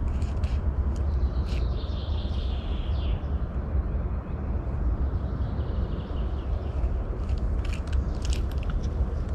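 Steady low rumble of wind outdoors, with scattered light rustles and clicks as a nylon tarp and its cord are handled, and faint bird chirps.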